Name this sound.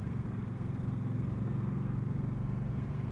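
motorcycle engine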